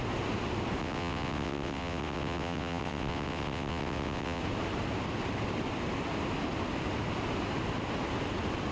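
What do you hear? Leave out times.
Flex-wing microlight trike in cruising flight: a steady rush of wind over a wing-mounted camera, with the even drone of the pusher engine and propeller underneath.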